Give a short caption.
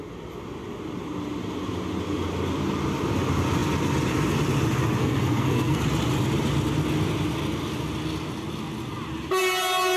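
WDG4G diesel-electric locomotive approaching and passing close by.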